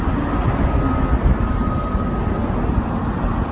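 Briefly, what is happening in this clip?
Steady outdoor rumble of passing road vehicles and distant machinery.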